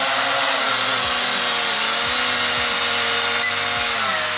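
E88 Pro mini quadcopter's propeller motors running at takeoff speed while the drone is held in the hand: a steady, high, buzzing whine that drops in pitch near the end.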